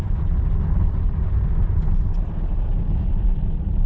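A car being driven: a steady low rumble of road and engine noise that holds level throughout.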